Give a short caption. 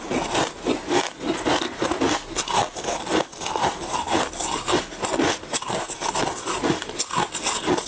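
Close-miked crunching of soft shaved ice being bitten and chewed, with a metal spoon scooping into the ice: a dense, continuous run of crisp crackles.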